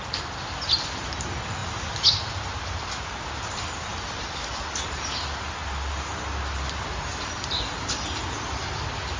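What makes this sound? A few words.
rain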